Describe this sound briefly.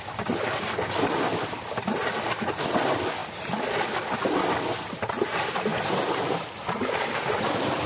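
Water being bailed by hand with a plastic bucket.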